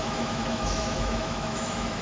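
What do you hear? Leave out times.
A Seoul Subway Line 4 electric train runs through the station without stopping: a steady drive whine and hum over wheel-on-rail rumble.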